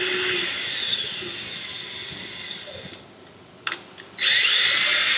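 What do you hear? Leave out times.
A small motor whirring with a high whine that rises and falls, in two runs.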